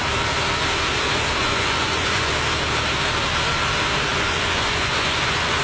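Diesel engine and road noise heard inside the cabin of a moving KSRTC bus: a steady, loud drone with a faint steady whine over it.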